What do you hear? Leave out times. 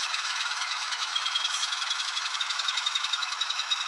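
Sampled ALCO 6-539T diesel sound from an ESU LokSound 5 Micro decoder, played through an 8x12 mm sugar cube speaker that gives it no bass.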